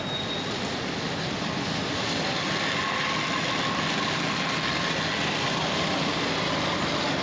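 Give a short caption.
Street traffic.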